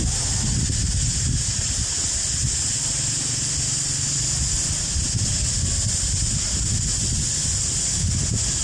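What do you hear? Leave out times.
Outdoor field ambience: a steady high-pitched hiss, with patches of low rumbling now and then.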